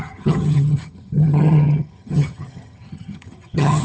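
Dogs play-growling while wrestling: about four separate growls with short pauses between, the second the longest and one near the end brief and sharp.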